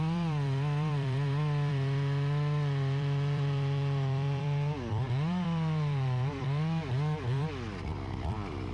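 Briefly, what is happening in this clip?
Stihl MS 250 two-stroke chainsaw cutting into the base of a tree trunk.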